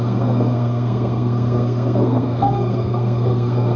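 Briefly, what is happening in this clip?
Frigidaire dishwasher running, water circulating inside the tub.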